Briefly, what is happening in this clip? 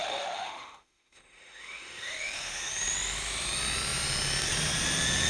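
Electric RC car's motor whining as it drives, over a low tyre-and-road rumble.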